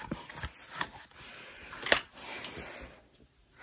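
A few light clicks and knocks of small objects being handled and set down, the sharpest about two seconds in, with soft rustling between them.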